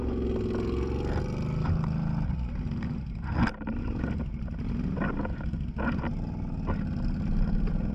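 Off-road vehicle engine running steadily, its pitch rising and falling slightly, with several sharp knocks and rattles in the middle.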